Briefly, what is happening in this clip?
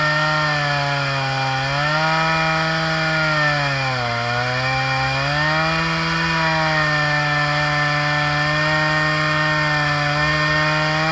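Stihl MS 170 chainsaw, a 30 cc two-stroke, running at full throttle while cutting a mulberry log, its pitch sagging a little under load.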